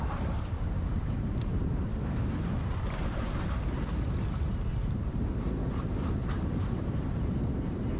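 Steady wind buffeting the microphone over the rush of waves and churning water around a sportfishing boat.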